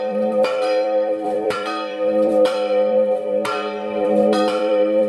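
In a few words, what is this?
church bell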